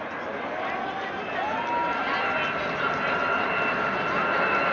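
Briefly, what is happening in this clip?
Boeing 757-200 airliner on approach with gear down.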